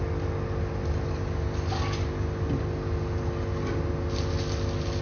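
Steady hum of aquarium equipment running under the tanks, with soft wet handling and splashing sounds as a hand works in the tank water, a longer stretch of it near the end.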